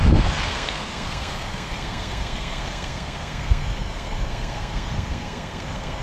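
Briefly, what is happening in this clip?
Wind buffeting an action camera's microphone in gusts.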